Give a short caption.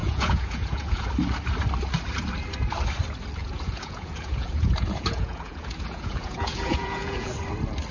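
Live fish thrashing in a seine net held in shallow pond water, with irregular water sloshing and sharp splashes and slaps as fish are handled and tossed into pots and back into the water.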